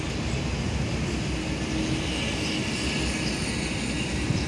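Steady, even engine drone with a faint constant hum running under it.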